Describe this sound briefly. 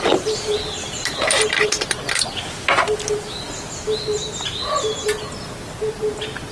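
Outdoor ambience: birds chirping faintly, with a low note repeating steadily throughout. Scattered knocks and clatters.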